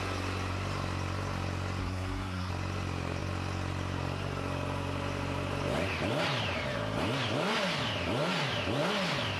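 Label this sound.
motorcycle engine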